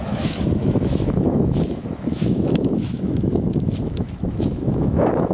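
A twig broom swishing in repeated strokes as it beats out burning dry grass, under a steady rumble of wind on the microphone.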